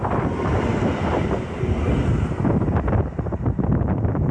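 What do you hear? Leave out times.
Electric passenger train sounding short horn toots as it approaches, four blasts with the last one higher in pitch.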